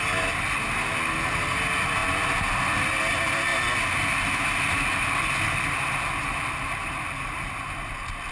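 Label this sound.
dirt bike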